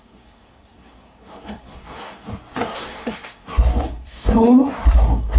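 Soft rustling, then heavy bumps and rumble right at the microphone as the phone recording is picked up and moved, with a short wordless vocal sound in the middle of the handling.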